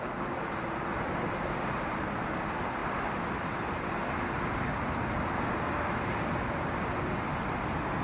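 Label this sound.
vehicle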